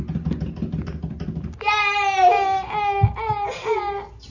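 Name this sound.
drum roll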